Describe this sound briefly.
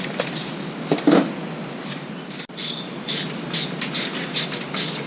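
Small metal tools and hardware clicking and clinking irregularly as screws and fittings are worked on a metal stern drive.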